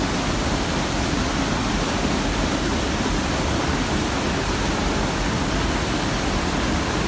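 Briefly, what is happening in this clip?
Loud, steady rush of the Iguaçu Falls' water plunging over the cliff.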